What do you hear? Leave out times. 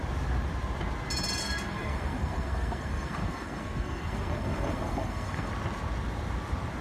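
City street traffic with Tatra trams rolling along the rails and cars passing, a steady low rumble throughout.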